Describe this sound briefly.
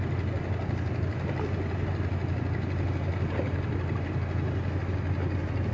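An engine running steadily, a low, even drone.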